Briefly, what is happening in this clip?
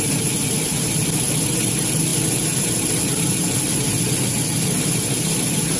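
Toilet paper and kitchen towel converting line running: a steady mechanical noise from its drive motors and chain conveyors, with a thin high whine held steady above it.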